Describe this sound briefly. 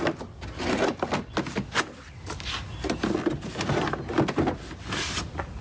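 Rapid clicking and clatter of a hand ratchet with an 8 mm socket driving in the bolts that hold the cargo shelf, along with knocks from handling the shelf and tools.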